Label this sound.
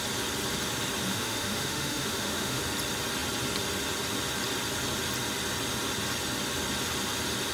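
hiss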